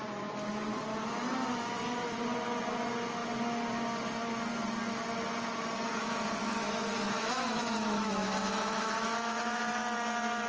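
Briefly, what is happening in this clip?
Skydio 2 quadcopter's propellers buzzing steadily in flight.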